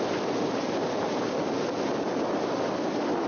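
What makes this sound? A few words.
boat wind noise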